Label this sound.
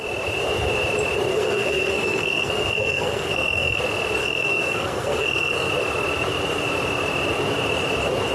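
embroidery handling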